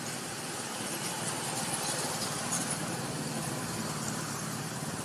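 Steady outdoor background noise: an even hiss over a low hum, swelling a little around the middle.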